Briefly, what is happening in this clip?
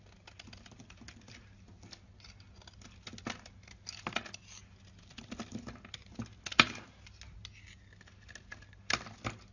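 Snap-off utility knife blade scraping and shaving a bar of soap, making crisp crackling clicks in irregular clusters, with louder bursts of crackle a few times.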